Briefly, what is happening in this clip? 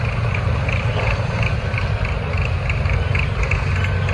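Chinese-built ZCU-20 diesel-electric locomotive running at speed as it approaches with an express train.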